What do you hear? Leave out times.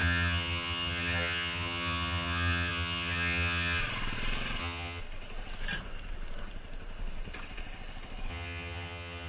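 Dirt-bike engine running at low speed over a rough track.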